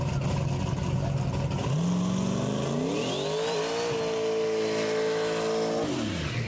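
Turbocharged first-generation Chevrolet Camaro SS drag car doing a burnout. The engine idles, revs up sharply about one and a half seconds in and holds high revs for a couple of seconds with the rear tyres spinning, then drops back to idle near the end. A high whistle rises with the revs.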